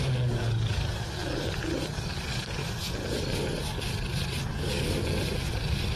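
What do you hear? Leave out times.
Stray tabby cat purring steadily, held close in the arms.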